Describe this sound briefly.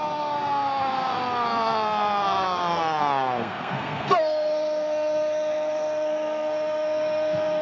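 A TV football commentator's long, drawn-out goal call, "Gooool", shouted on one high held note. It runs through three long breaths, each ending in a falling pitch before he takes breath and goes again.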